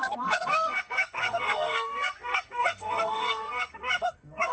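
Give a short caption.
A large flock of Canada geese honking, with many overlapping calls in a continuous din.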